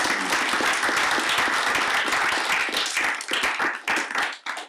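Audience applauding: many hands clapping together, cut off abruptly just before the end.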